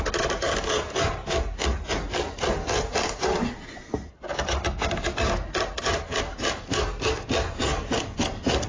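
Steel chisel blade cutting into wood in quick repeated strokes, about three or four a second, with a short pause near the middle.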